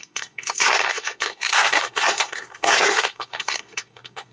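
Panini Contenders hockey card pack wrapper crinkling and tearing as it is opened by hand: a run of short rustles, loudest about one, two and three seconds in, thinning out near the end.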